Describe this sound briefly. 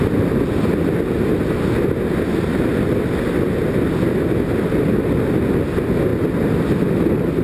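Twin-motor RC model airplane's motors and propellers running steadily, heard from a camera mounted on the plane, buried in a dense rushing rumble of airflow and vibration.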